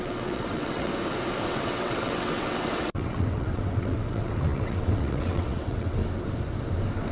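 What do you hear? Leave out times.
Steady road and engine noise inside a moving vehicle.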